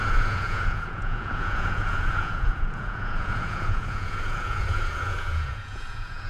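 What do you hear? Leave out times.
Wind buffeting a head-mounted camera's microphone and skis sliding and scraping over hard-packed groomed snow during a fast telemark descent, with a steady whine underneath.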